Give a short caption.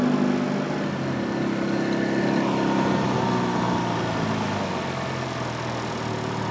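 Small outboard motor running steadily, pushing an aluminium jon boat along.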